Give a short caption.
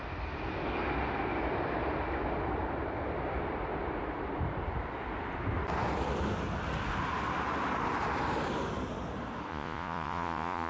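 Jet airliner engines heard across an airfield. First a Boeing 737 just after touchdown.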